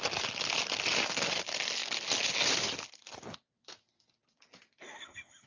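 Clear plastic wrapping crinkling as it is pulled off a small tin by hand. Dense crackling for about three and a half seconds, then a few faint rustles and a short crinkle near the end.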